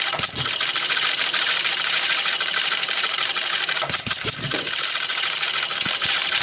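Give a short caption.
Hand-built Farm Boy model engine, made to J.E. Howell plans, running steadily on its first run: a fast, even mechanical clatter, with a few heavier thumps.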